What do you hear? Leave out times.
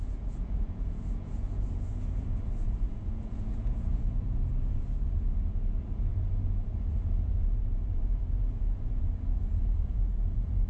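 Steady low rumble of a car on the move, engine and road noise together.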